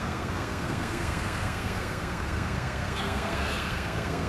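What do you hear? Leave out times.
A car moving slowly through a drive-thru lane, its engine running at low speed over a steady outdoor traffic rumble.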